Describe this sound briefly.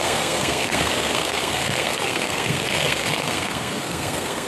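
Steady outdoor ambient noise, an even hiss.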